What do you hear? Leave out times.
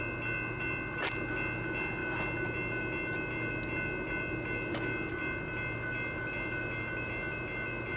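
Autorack freight train rolling past a grade crossing with a steady rumble, while the crossing bell rings continuously.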